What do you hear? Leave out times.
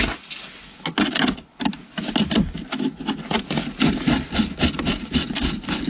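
Screwdriver driving small screws into a plastic BMW E39 cup holder in the dash trim: irregular clicks and short scrapes of the screwdriver against the screw and plastic.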